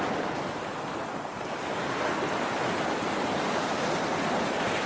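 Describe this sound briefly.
Small waves breaking and washing up a sandy beach.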